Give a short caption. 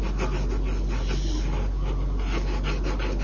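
Felt-tip marker rubbing on paper in rapid back-and-forth colouring strokes, over a steady low hum.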